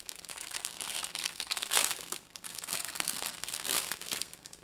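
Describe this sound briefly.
Plastic bubble wrap crinkling and rustling as it is handled and unwrapped by hand. The crinkles come irregularly.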